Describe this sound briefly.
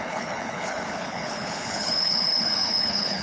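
Train cars rolling past with a steady rumble of wheels on rails.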